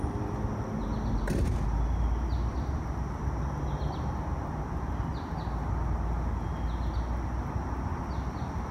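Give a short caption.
Woodland outdoor ambience.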